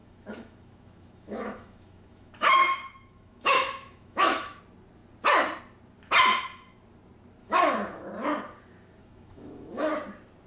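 Shetland sheepdog puppy barking: two soft barks, then a run of loud, sharp barks about a second apart, and a few longer, quieter ones near the end.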